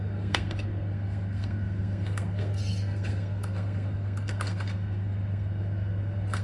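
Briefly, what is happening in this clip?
KONE cargo elevator car: a steady low hum with scattered sharp clicks as the car-panel buttons are pressed.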